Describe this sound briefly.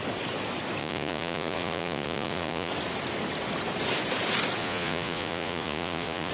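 Small shallow stream running steadily over rocks, a constant trickling wash.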